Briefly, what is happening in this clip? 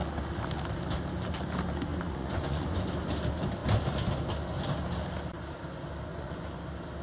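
Bulldozer's diesel engine running steadily under work.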